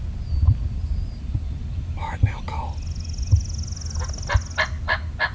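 Turkey yelping: a short call in the middle, then a run of short yelps about three a second near the end. A thin, high, steady tone runs through the middle for about two seconds, and low bumps of handling noise sit underneath.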